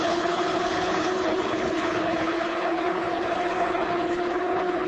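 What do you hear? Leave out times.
Porsche 911 GT3 Cup race cars with flat-six engines running at high revs in a pack, one continuous engine note with slight, slow changes in pitch.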